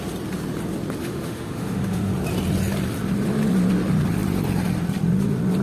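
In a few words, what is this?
motor scooter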